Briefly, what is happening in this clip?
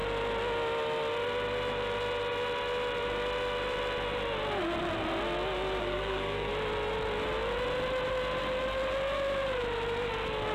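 Small racing quadcopter's brushless motors (Scorpion 2204 2300KV) and props.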